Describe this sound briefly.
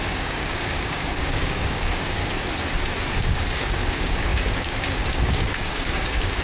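Heavy rain shower falling on a lawn and concrete path, a steady hiss scattered with many sharp ticks of drops.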